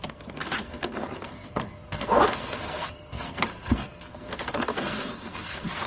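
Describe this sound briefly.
Green duct tape being laid onto corrugated cardboard and pressed down by hand: scattered crinkles, taps and rubbing.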